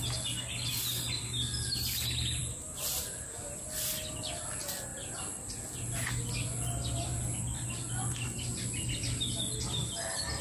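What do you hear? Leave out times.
Outdoor ambience of birds chirping over a steady high tone.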